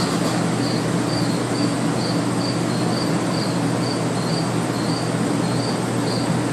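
A cricket chirping faintly and steadily in short, evenly spaced high chirps, about two a second, over a faint low hum.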